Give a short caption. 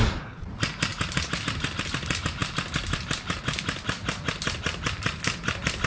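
Airsoft gunfire.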